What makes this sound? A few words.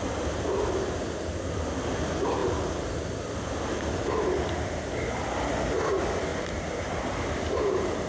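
rowing machine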